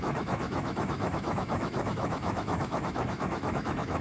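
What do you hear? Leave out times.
Handheld torch flame running steadily with a fast flutter, played over wet epoxy on a turning tumbler to pop the surface bubbles.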